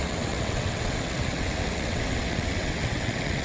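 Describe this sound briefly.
Koštelski buk waterfall on the Una river, water pouring over a wide cascade of rock steps into the pool below: a loud, steady rush of falling water.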